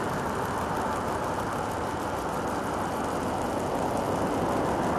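Steady outdoor background noise, an even rush with no distinct events.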